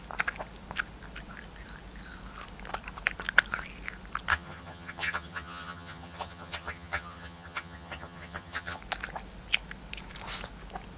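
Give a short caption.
A Shih Tzu biting and chewing watermelon and its rind, taken from a hand.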